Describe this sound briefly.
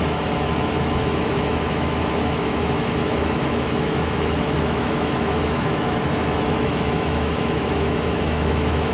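Truck-mounted ladder lift's diesel engine and hydraulics running steadily as the ladder boom raises and extends: an even mechanical drone with a low hum.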